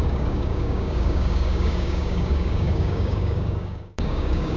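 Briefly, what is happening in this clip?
Scania K280UB city bus heard from inside the passenger cabin: the Scania DC9 five-cylinder diesel drones steadily with road noise.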